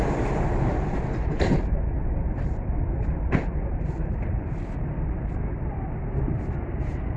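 Steady low rumble and hum inside a Dubai Metro train car just after the doors close. Two sharp knocks sound about one and a half and three and a half seconds in.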